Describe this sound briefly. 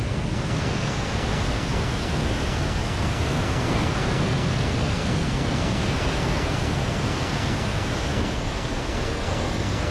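Wind rushing over the microphone of a camera carried in wingsuit flight: a loud, steady, deep rush of airflow buffeting at flight speed.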